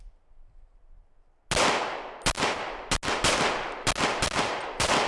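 Llama Max-1 .38 Super, a 1911-style semi-automatic pistol, fired in a rapid string of shots about half a second to a second apart, each followed by a ringing echo. The string begins about one and a half seconds in, after a single sharp click. The magazine holds mixed full-metal-jacket and hollow-point rounds, and the pistol seems to handle the switch between them well, cycling through the string without a jam.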